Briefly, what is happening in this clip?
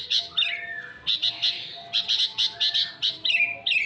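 Caged sooty-headed bulbul (kutilang) singing.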